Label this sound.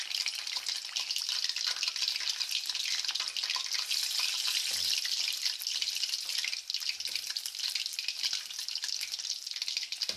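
deep frying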